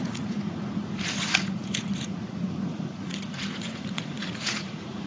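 Dry fallen leaves crinkling and crunching in short bursts as an eastern gray squirrel moves about and feeds among them, loudest about one and a half seconds in, over a faint steady low hum.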